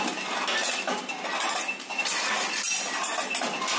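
Multihead weigher running: a continuous, irregular clatter of foil-wrapped candies clinking through its metal feed pans and hoppers as the weigh hoppers open and drop them, counting one piece per discharge.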